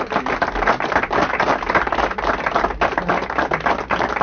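An audience applauding: many hands clapping in a dense, steady clatter.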